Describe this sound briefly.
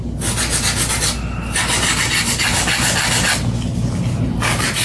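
Hand nail file rasping back and forth across acrylic nails, shaping them: runs of quick strokes broken by short pauses.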